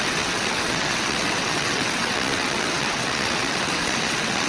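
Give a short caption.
Steady rush of river whitewater cascading over and below Brooks Falls, an even, unbroken wash of water noise.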